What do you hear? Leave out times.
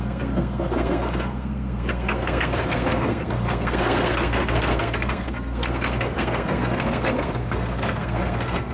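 A Sany SY60C mini crawler excavator's diesel engine runs steadily while the machine works, with many sharp metallic clanks and knocks.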